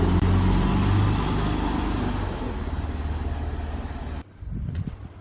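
A car engine running close by, a loud low drone that cuts off abruptly about four seconds in.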